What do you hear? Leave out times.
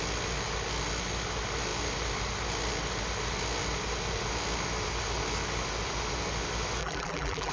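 Heat pump outdoor unit starting up in heat mode after its defrost board's five-minute delay.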